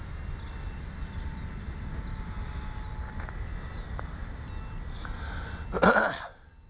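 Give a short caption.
Wind buffeting the microphone of a hat-mounted camera, a steady low rumble.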